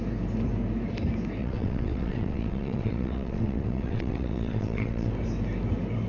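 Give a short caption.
A steady low rumble of background noise, with a few faint clicks.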